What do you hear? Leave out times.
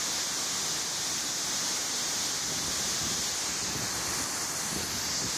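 Large waterfall pouring into its plunge pool: a loud, steady rush of falling water.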